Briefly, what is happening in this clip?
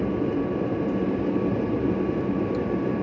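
Steady cabin noise of an airliner on approach: engine and airflow sound with a low hum and a couple of higher constant whine tones over it.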